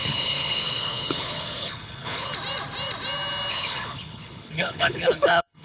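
Small electric motor and propeller of a foam RC plane whining steadily, then dropping in pitch and stopping about one and a half seconds in. A few loud, short vocal sounds follow near the end.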